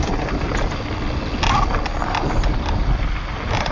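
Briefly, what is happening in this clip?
Mountain bike ridden down a rocky dirt and gravel trail: wind buffeting the camera's microphone with a deep rumble, and the bike clattering and rattling over stones.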